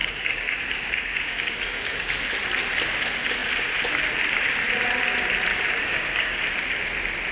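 Audience applauding: a few separate claps right at the start quickly build into full, steady applause, which dies away at the very end.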